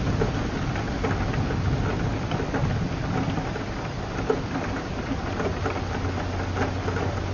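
Steady rain falling, with many small drops pattering and ticking scattered through it.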